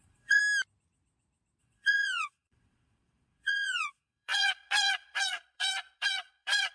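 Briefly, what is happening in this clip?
A run of different animal sounds played one after another.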